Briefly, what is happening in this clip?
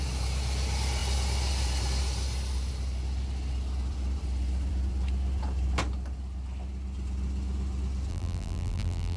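1962 Chevrolet C10 pickup's engine idling steadily.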